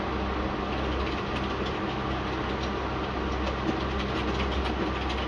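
Steady low background hum with a few faint ticks.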